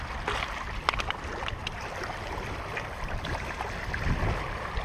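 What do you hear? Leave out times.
Wind buffeting the microphone over water lapping on a rocky shore, with scattered small clicks and knocks from handling the fish and gear.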